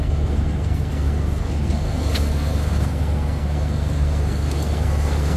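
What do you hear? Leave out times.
Steady low engine hum that runs on without change, with wind on the microphone.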